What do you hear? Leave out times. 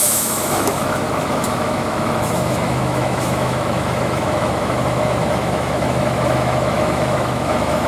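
Scania truck's diesel engine idling.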